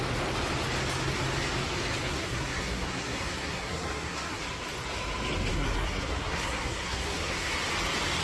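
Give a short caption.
Road traffic on a busy city street: engines and tyres of cars and trucks running steadily, swelling now and then as vehicles pass close.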